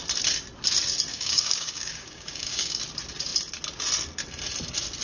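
Dry cat kibble poured from a scoop onto a stainless steel tray, the pieces rattling and pinging on the metal in a continuous patter, with a short pause about half a second in.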